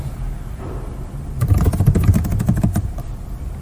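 Computer keyboard keys being typed, a quick run of clicks clustered about one and a half to three seconds in, over a steady low hum.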